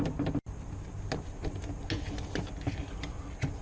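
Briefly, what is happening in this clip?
Irregular clicks, knocks and rattles of a VW Golf Mk4 door carrier panel and its wiring harness being handled and manoeuvred in the door shell.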